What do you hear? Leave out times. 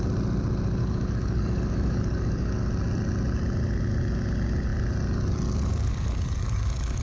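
1941 Boeing Stearman biplane's radial engine running steadily in cruise flight, with propeller and slipstream wind rushing over the open cockpit.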